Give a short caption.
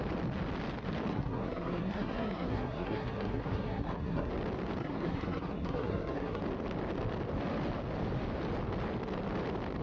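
Steady wind rushing over the microphone of a moving motorcycle.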